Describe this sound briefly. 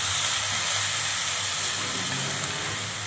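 Onions, green chillies and ginger-garlic paste sizzling steadily in oil in a non-stick kadai while being stirred, the stage where the paste is sautéed until its raw smell goes.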